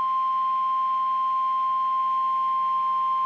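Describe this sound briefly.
NOAA Weather Radio warning alarm tone: a single steady, loud 1050 Hz tone over the radio stream, the alert signal that a warning broadcast, here a severe thunderstorm warning, is about to follow.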